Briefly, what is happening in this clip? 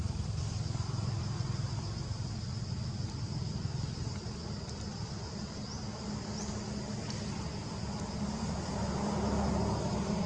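Outdoor ambience: a steady high-pitched drone with a low rumble underneath, and a few faint short chirps.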